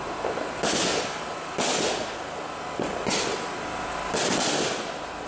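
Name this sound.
fireworks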